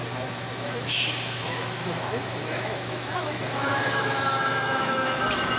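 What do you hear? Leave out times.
Background voices of people nearby over a steady low hum.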